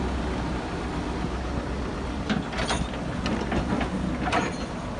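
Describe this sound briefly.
Caterpillar excavator loading earth into a dump truck: a diesel engine runs steadily, its pitch dipping and rising under hydraulic load. Several sharp knocks and clanks are heard as the bucket and dumped soil hit the truck's steel bed.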